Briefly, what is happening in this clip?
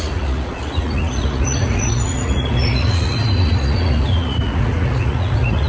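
Lakeside outdoor ambience: a steady low rumble with scattered short, high chirps from small birds.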